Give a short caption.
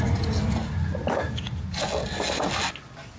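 Handling sounds of CNC machine parts being fitted by hand.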